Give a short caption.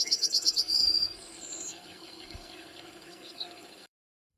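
Yellowhammer singing: a quick run of about ten repeated high notes growing louder, ending in a drawn-out note and a falling whistle, with fainter chirps after.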